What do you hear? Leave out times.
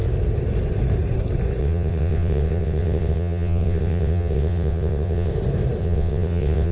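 Steady low rumble of riding a bicycle, wind and road noise.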